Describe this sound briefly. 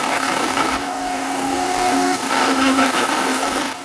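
Scheppach narrow-belt sander running, its abrasive belt grinding the steel handle and bolsters of a knife. The grinding rises and falls as the steel is pressed on and eased off.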